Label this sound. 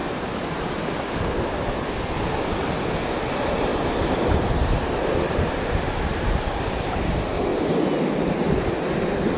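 ocean surf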